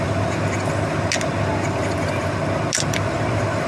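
Two faint, sharp clicks, about a second in and again near three seconds, as a small glass bottle of decal adhesive and its plastic brush-cap are handled, over quiet room tone.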